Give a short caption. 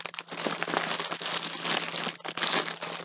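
Plastic packaging crinkling and rustling close to the microphone as a skein of yarn is handled, a continuous dense crackle.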